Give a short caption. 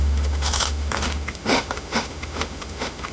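Close chewing and crunching of fried chicken tulip drumettes.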